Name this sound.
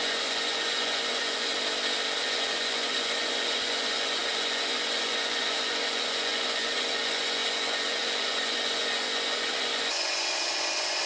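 spray gun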